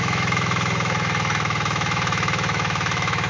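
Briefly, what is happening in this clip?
Mini power tiller's single-cylinder engine being pull-started.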